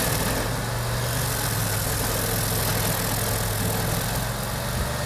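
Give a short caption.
Petrol stump grinder's engine running hard while its cutting wheel grinds into a goat willow stump, a steady engine tone under rough chipping noise.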